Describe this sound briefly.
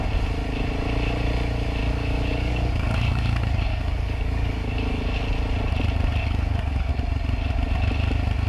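Quad bike (ATV) engine running under way on a rough dirt trail, its revs rising and falling with the throttle several times.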